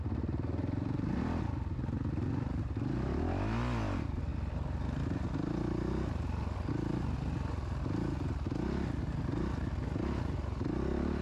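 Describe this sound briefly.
Off-road motorcycle engine running loud, revving up and down continuously as it rides over rough ground, with scattered clatter.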